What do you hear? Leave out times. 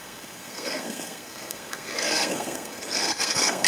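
Electric RC rock crawler climbing a loose gravel slope: its motor and gears whine in swells as the throttle comes and goes, with tyres scraping over the dirt and small stones clicking.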